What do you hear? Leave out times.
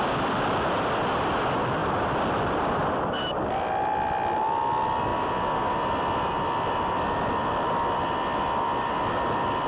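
Model aircraft's motor giving a steady high whine over loud wind rush on the onboard camera's microphone.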